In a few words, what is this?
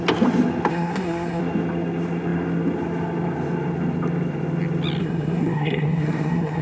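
boat motor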